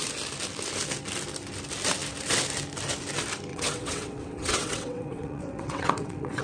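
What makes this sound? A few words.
plastic bag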